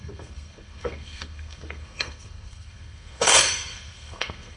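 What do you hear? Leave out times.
Scattered metal clanks and clinks as a round steel bar is set into a lathe chuck and clamped in its jaws, a few strikes ringing briefly.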